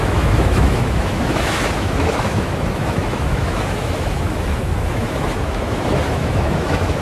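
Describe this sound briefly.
Ocean waves splashing in a continuous rush of surf.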